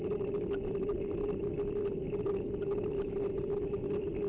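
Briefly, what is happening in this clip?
Steady wind and road noise from riding a bicycle, picked up by the bike's camera.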